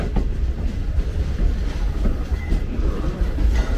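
Green Line Express passenger train running along the track: a steady low rumble from the moving carriage, with irregular clicks and knocks from the wheels over the rails.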